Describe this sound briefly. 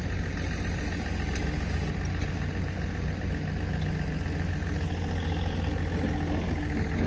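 Heavy earthmoving machine's diesel engine running steadily with a fast low pulse.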